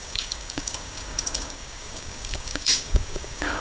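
Computer keyboard keys clicking as text is typed: scattered keystrokes with one sharper click about three seconds in, over a faint steady hiss.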